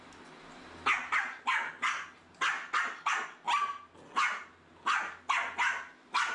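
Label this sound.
dog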